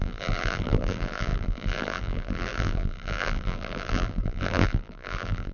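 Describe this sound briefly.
Footsteps of a person walking steadily, with clothing rubbing against the covered camera on each step, over a low rumble of wind and handling on the microphone.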